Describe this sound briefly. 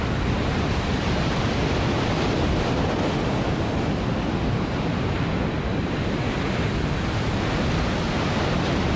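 Steady, loud rush of breaking water from an artificial surf pool's waves, swelling and easing a little, with wind buffeting the microphone.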